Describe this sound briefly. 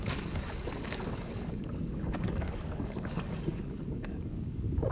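Wind buffeting the microphone.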